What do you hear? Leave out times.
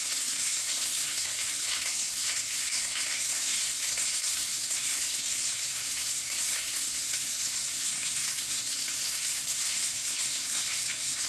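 Link sausages frying in bacon fat in a pan on a gas stove: a steady sizzle with frequent small crackles and pops of spitting fat.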